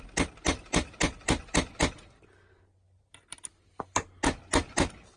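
Hammer striking a punch against the staked lip of the saildrive shaft's bearing retaining nut to free it, metal on metal: a run of about eleven quick, even strikes at roughly four a second, a pause, then four more near the end.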